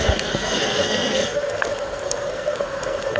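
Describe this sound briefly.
Scuba diver's breathing heard underwater.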